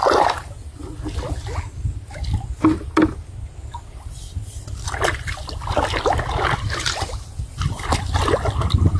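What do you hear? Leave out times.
Shallow muddy water sloshing and splashing as someone wades through it and works it with a bucket, in irregular bursts.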